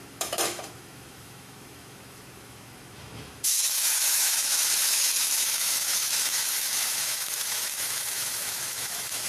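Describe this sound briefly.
Water poured into a hot wok of vermicelli roasted in oil, hissing and sizzling loudly.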